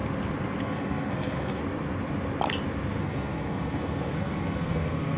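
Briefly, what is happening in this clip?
Soaked lumps of multani mitti (Fuller's earth clay) being squeezed and handled in water: soft wet squishing and dripping, with a few short clicks and splats.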